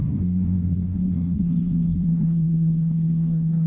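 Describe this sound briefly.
Sport motorcycle engine running steadily at cruising revs, heard from the rider's seat.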